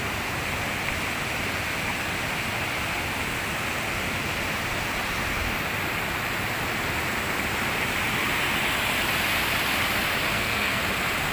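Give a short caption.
Steady rush of water pouring over the low rock ledges and small cascades of a waterfall and its rocky stream.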